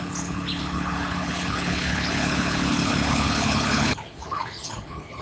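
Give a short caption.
A steady engine hum that grows louder.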